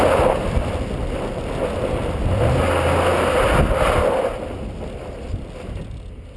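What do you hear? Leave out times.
2010 Ford F-150 XLT's V8 engine running as the pickup drives and slides on a snow-covered ice track, heard from outside the truck's body. Several surges of engine and tyre-on-snow noise come over the low engine drone.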